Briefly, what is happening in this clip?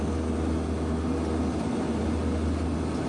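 Let L-410 Turbolet's Walter M601 turboprop engines running, heard inside the cabin as a loud, steady low drone with a constant hum above it while the aircraft rolls along the runway after landing.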